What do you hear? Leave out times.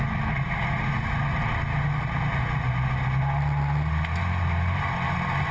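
Dirt-track Pro Stock race car engine, heard onboard from a camera mounted on the car, running hard at racing speed.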